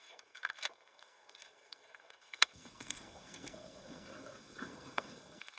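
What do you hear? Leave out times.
Light clicks, taps and scrapes of food being packed into a wooden bento box: a plastic rice paddle pressing and scraping rice.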